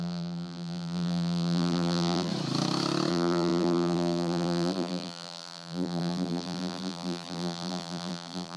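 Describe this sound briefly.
Honda Rancher 420 ATV's single-cylinder four-stroke engine revving hard under load while the quad is bogged deep in mud.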